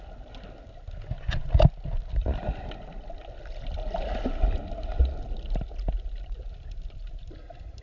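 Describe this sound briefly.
Sea water heard from just under the surface.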